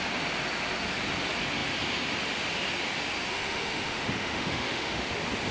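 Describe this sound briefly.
Steady rushing outdoor noise of a rainy airport apron, rain and aircraft engine noise blended into one even hiss.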